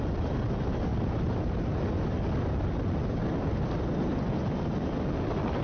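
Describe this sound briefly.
Helicopter noise heard from on board: a steady engine and rotor drone with a faint high whine.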